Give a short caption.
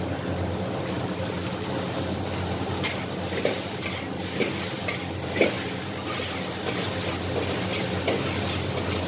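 Kwetiau (flat rice noodles) stir-frying in a wok over a steady sizzle, with a metal spatula scraping and knocking against the wok at irregular moments.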